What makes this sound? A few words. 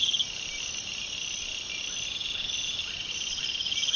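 cricket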